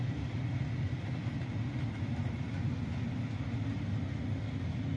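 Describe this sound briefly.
Loaded coal hopper wagons (Falls type) of a freight train rolling past, a steady low rumble of wheels running on the rails.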